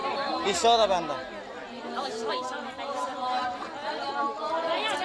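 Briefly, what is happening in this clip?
Wedding guests' chatter: many voices talking at once and overlapping, with no single speaker standing out.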